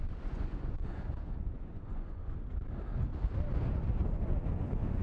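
Single-cylinder two-stroke engine of a 2017 KTM 300 EXC enduro motorcycle running while riding, almost buried under heavy wind buffeting on the camera microphone.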